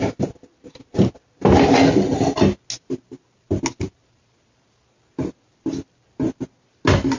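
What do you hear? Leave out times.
Crinkling, scraping and clanking of an aluminium foil roasting pan being pulled out of a small sheet-metal Little Chef toy oven and set down on its metal stovetop, with knocks from the oven's metal door. The handling comes in several short bouts of clatter with quiet pauses between.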